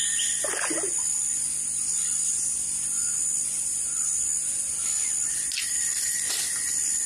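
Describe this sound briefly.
Wild birds calling over a steady, high insect buzz.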